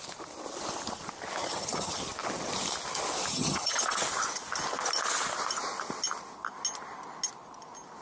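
Rustling that builds over several seconds, with a run of sharp clicks and knocks around the middle, then dies back to a faint hiss.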